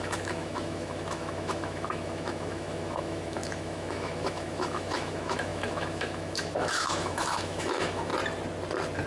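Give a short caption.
A person chewing and crunching crisp lettuce and food close to the microphone, in scattered clusters of crunches.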